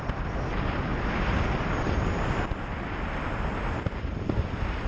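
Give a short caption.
Motorcycle engine running under way, with strong wind rush on the microphone.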